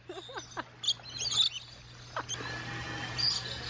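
Rainbow lorikeets chirping in short, high calls close by, with a steady low hum underneath.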